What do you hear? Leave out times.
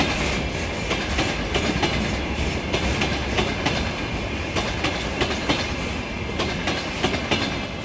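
Freight train of gondola wagons and tank cars rolling past close by, its wheels clattering over the rail joints in a steady rumble.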